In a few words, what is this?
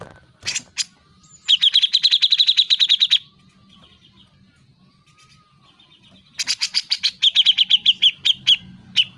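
bulbul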